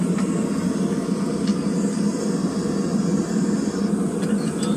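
Propane gas forge burner running with a steady rushing noise, with a few light metal clicks and taps as the red-hot square bar is set in a vise.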